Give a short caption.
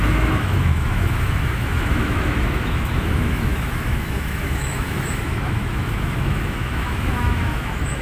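Road noise inside a moving passenger vehicle: a steady low engine and tyre rumble, with muffled voices at times.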